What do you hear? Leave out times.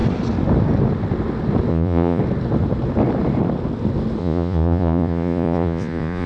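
Wind rushing and buffeting over the microphone of a camera on a moving road bike.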